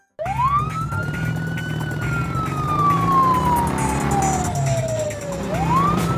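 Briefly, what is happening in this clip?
Police siren wailing, starting suddenly.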